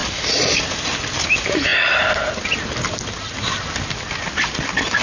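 Ducklings peeping faintly as they feed, with a few short high chirps and two brief rustles, one about half a second in and one about two seconds in.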